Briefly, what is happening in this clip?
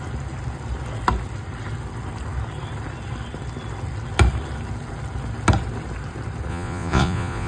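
Enoki mushrooms and meat sizzling steadily in a non-stick frying pan while being stirred, with several sharp knocks of the spatula against the pan.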